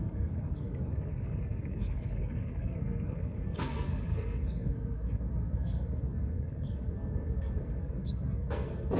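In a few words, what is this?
warning siren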